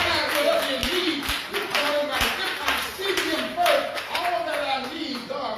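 Church congregation responding with overlapping voices and handclaps.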